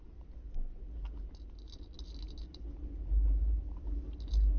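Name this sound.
cat eating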